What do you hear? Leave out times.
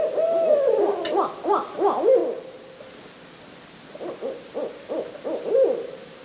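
Two barred owls calling together: fast runs of overlapping hoots, broken by a few long wails that rise and fall, in three bouts with short pauses between.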